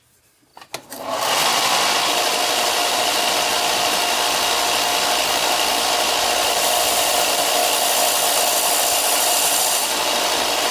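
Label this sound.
belt sander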